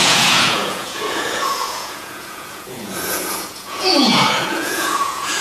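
A man lifting on a chest press breathes out hard, a loud hiss that fades over the first second. Then come two short, strained grunts falling in pitch, about three and four seconds in, as he pushes through reps.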